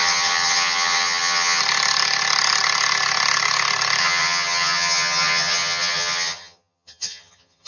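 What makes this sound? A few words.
cordless drill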